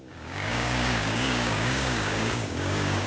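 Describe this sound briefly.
Sport quad (ATV) engines revving as they climb a hill, pitch rising and falling with the throttle.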